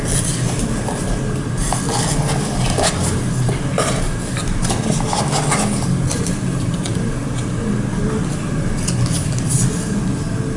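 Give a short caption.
Small clicks, taps and rustles of hands handling a Casio G-Shock watch in its cardboard presentation box and fingering its paper tag, scattered irregularly over a steady low hum.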